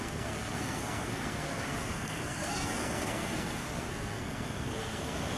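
Small sea waves breaking and washing up the sand at the shoreline: a steady hiss of surf.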